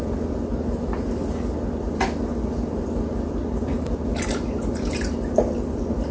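Water trickling and dripping as a small plastic container is tipped out into an aquarium, in a few short splashes over a steady low hum.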